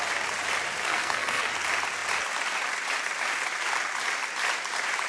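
Audience applauding steadily, a dense clapping with no break. A low hum underneath stops about two seconds in.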